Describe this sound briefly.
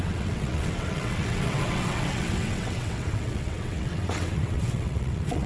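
Steady low mechanical hum, like a fan or an idling engine.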